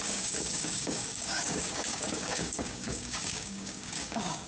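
A ladle stirring thickening ice-cream mix in a steel bowl, with irregular knocks and scrapes against the bowl, two or three a second, as the mix freezes with liquid nitrogen. A faint hiss of boiling nitrogen dies away over the first part.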